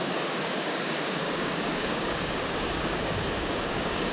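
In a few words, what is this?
river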